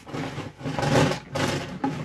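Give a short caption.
Hands handling a plastic car centre console and its wiring.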